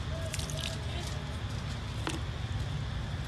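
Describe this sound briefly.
Baby macaques drinking from a plastic water bottle: small wet sipping and dripping sounds with a couple of sharp clicks of the plastic, over a steady low outdoor rumble.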